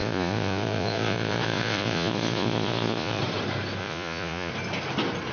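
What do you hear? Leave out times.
Crawler bulldozer's diesel engine running steadily with a low hum and occasional clanks.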